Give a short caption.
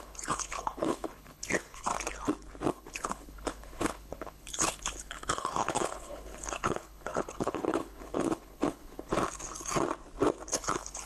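Frozen corn on the cob being bitten and chewed: a steady run of sharp, crisp crunches, several close together.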